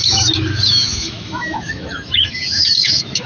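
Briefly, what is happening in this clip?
Many caged songbirds chirping and whistling at once in a dense, overlapping chorus of short rising and falling notes, with people's voices murmuring underneath.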